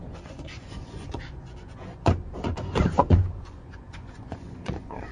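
Wooden 2x4 frame being handled and set in place, knocking and bumping against the minivan's interior: a cluster of dull knocks about two to three seconds in, over a low steady hum.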